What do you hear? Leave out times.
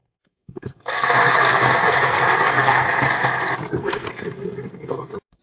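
Kitchen tap running, its stream splashing over a tomato held in the hands and into a stainless steel bowl in the sink.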